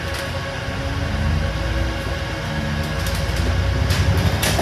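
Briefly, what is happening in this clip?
Double-decker bus engine running with a steady low hum and a faint whine, heard inside the upper deck.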